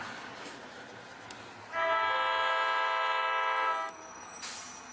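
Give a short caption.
Train horn sounding two blasts of several tones at once.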